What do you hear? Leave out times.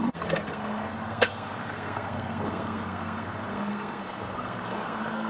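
A few sharp metallic clinks and knocks as a steel carriage plate with roller bearings is handled and set onto a steel rail.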